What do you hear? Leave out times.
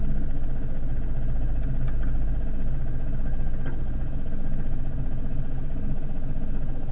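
Small outboard motor on an aluminium boat running steadily under load while towing a Cessna floatplane.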